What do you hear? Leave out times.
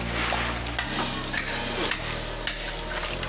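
Food sizzling and frying, with dense irregular crackles and pops.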